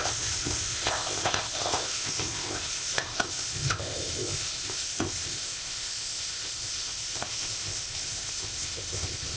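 Corn kernels frying in an iron kadai while a steel ladle stirs them: a steady sizzling hiss with the ladle scraping against the pan, the scrapes coming thick in the first few seconds and thinning out after.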